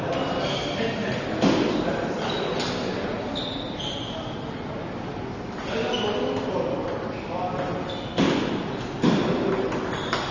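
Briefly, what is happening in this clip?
Table tennis balls clicking off bats and tables, irregular ticks from several tables in a hall.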